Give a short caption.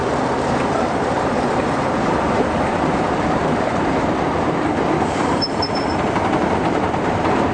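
Class 47 diesel locomotive running light engine, its engine and wheels growing steadily louder and deeper as it draws closer.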